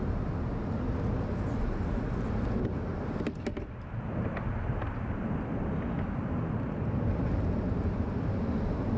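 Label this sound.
traffic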